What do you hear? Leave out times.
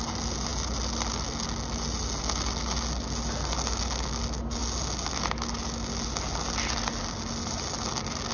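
Welding arc crackling and hissing steadily as a bead is run on a steel beam.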